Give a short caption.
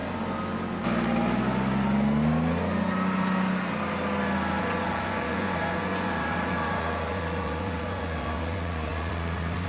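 Case IH MX270 tractor's diesel engine working under load while pulling a deep ripper.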